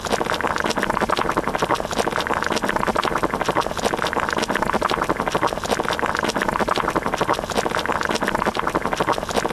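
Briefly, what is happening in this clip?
Water bubbling at a steady rolling boil, an even, unchanging bubbling with no rhythm or pauses.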